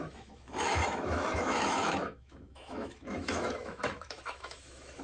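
Plastic toy cars rolled along a wooden tabletop: a rumble of wheels on wood about half a second in, lasting about a second, then fainter scraping and a few clicks.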